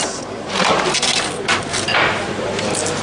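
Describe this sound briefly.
Canteen clatter.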